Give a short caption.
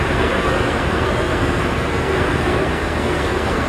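Cruise ship's engine running steadily as it docks, a low hum under a broad rushing noise heard from on deck.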